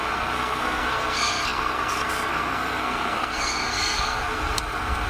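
Two short, high bird calls from sun conures, one about one and a half seconds in and a flat half-second call about four seconds in, over a steady outdoor background rush.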